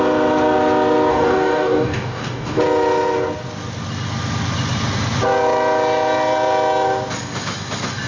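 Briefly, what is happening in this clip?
Union Pacific freight locomotive's multi-tone air horn blowing a series of long blasts, ending long, long, short, long: the grade-crossing signal.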